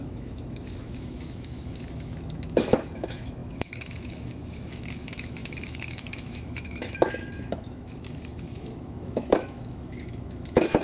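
Aerosol spray paint cans hissing in sprays onto canvas. Sharp metallic clinks from the cans come several times, around 2.5, 7, 9.5 and 10.5 seconds in.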